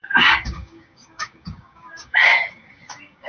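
Pet cat meowing, two short calls about two seconds apart, with a few fainter sounds between them.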